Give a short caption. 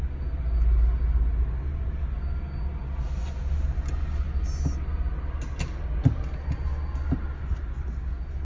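Low steady rumble inside a car cabin.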